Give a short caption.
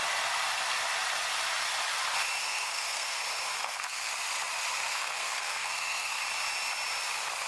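Siwertell screw-type ship unloader's inlet feeder turning in coal: a steady mechanical hiss and whir with a thin, high whine over it.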